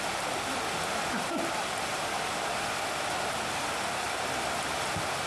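Steady rain falling, a continuous even hiss, with a brief faint shout about a second in.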